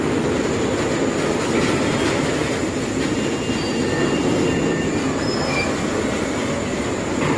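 Loaded open-top freight wagons rolling past on the rails: a steady rumble of wheels on track, with a few brief faint wheel squeals and a sharp knock near the end.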